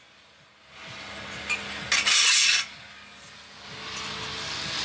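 Steel parts of a homemade paint stand being handled: soft rubbing, then one short, loud metal scrape about two seconds in as the wing-nut clamp on the square steel tube is worked by hand, followed by steadier rubbing noise.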